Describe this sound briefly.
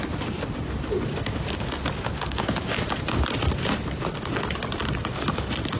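Two guinea pigs chewing and tearing at a leafy green, an irregular stream of small crisp crunching clicks.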